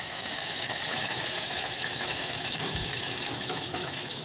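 Crushed garlic and fresh curry leaves sizzling in hot oil in a steel pot, a steady hiss: the tempering (phodni) stage, after the mustard seeds have spluttered.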